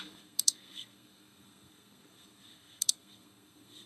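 Computer mouse clicked twice, about two and a half seconds apart, each click a quick pair of ticks; near silence in between.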